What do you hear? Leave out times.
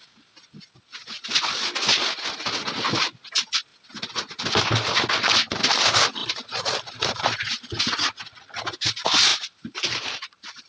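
Small steel parts of a stripped TT pistol clicking and clattering as they are handled and gathered into a plastic tray. Later comes a stretch of sliding and rustling as a large sheet is spread over the table.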